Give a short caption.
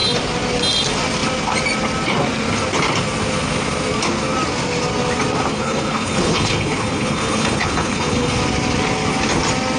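JCB 3DX backhoe loader's diesel engine running steadily under load while its backhoe bucket digs and pries at a large tree stump to work it loose.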